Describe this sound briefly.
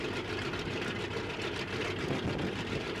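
Ilyushin Il-14T's left engine, a Shvetsov ASh-82T fourteen-cylinder radial, running steadily on a ground run.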